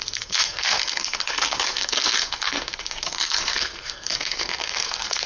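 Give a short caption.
Foil Pokémon booster pack wrapper crinkling and tearing as it is worked open by hand.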